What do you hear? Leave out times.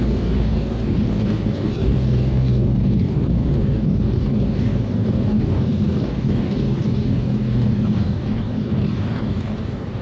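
Ford Mustang driving on a wet road: a steady engine hum holding one pitch over the hiss of tyres on wet pavement and rain.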